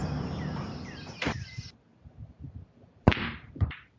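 Birds chirping over a steady outdoor background that fades and cuts off about two seconds in. After a near-quiet stretch come two sharp, loud sudden sounds about half a second apart near the end, each trailing off quickly.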